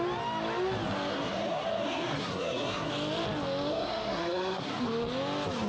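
Drift car engine held at high revs in a stationary burnout, its pitch wavering up and down under a hand throttle, with the rear tyres spinning and squealing against the ground. Near the end the revs dip deeply a couple of times.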